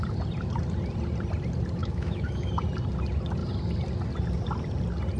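Steady low rumbling noise with water trickling and lapping, broken by scattered small clicks and a few faint high chirps.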